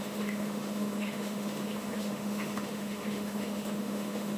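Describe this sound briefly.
Saltwater aquarium water trickling and dripping.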